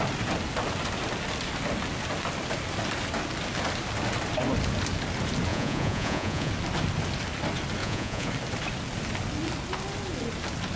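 Hail and heavy rain pelting down in a violent storm: a loud, dense hiss packed with sharp little ticks of stones striking the ground and nearby surfaces.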